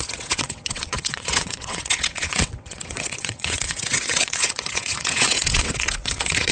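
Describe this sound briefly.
The plastic wrapper of a Tim Hortons 2022-23 NHL trading-card pack being crinkled and torn open by hand: a steady run of rustles and small crackles.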